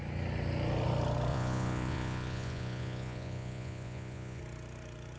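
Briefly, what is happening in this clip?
The single-cylinder engine of a 2017 Yamaha Grizzly 700 ATV running steadily, heard from on board and slowly getting quieter.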